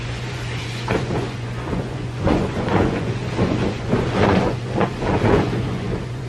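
Bedding being shaken out and flung over a mattress: a run of fabric swishes and flaps, several in quick succession, starting about half a second in and stopping near the end, over a low steady hum.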